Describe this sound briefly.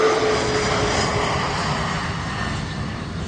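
Twin-engine business jet's turbofans on landing approach, passing low.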